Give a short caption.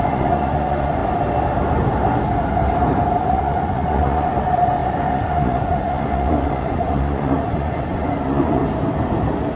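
Singapore MRT train running through the tunnel, heard from inside the carriage: a steady rumble of wheels and running gear, with a motor whine that slowly falls in pitch as the train changes speed.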